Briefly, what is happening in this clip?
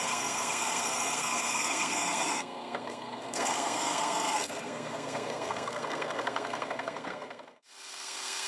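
Drill press running steadily as its bit bores holes through a forged steel knife blank.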